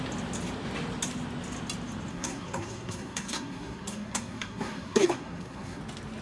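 A metal spoon clinking against a metal bowl as green papaya salad is tossed: a string of light clinks, with one louder, ringing clank a little over four and a half seconds in, over a steady low hum.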